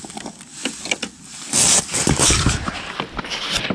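Boots crunching on snow-covered ice, with knocks and rubbing from a camera being picked up and carried. The loudest part is a burst of handling noise about two seconds in.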